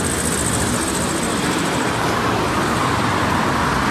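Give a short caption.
Road traffic on a city street: cars driving past in a steady hum.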